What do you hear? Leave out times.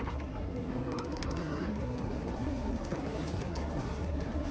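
Bobcat E42 mini excavator's diesel engine running steadily under load as its arm and thumb drag uprooted trees through brush, with branches cracking and snapping along the way.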